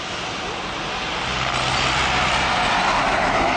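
APSRTC bus approaching and passing close by on the road, its engine hum and tyre noise growing steadily louder and loudest as it goes past near the end.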